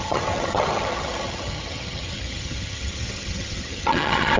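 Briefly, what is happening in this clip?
Real tennis ball play in an indoor court: separate sharp knocks of the solid ball off racquets and walls, each echoing in the hall.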